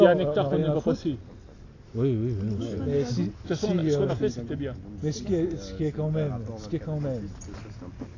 Debrief Martelage - Réserve Naturelle du Grand Ventron, Cornimont, France